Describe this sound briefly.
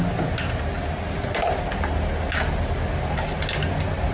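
Electric cord being coiled by hand, with a handful of scattered light clicks and knocks as the cord and its plug are handled.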